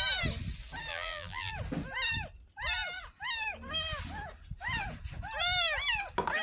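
Ten-day-old kittens mewing over and over, about two high cries a second, each rising and falling in pitch and sometimes overlapping, as they are scrubbed wet with a toothbrush during their first bath.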